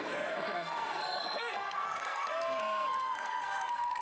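Spectators at a wrestling match cheering and shouting, with several sharp knocks from the action on the mat.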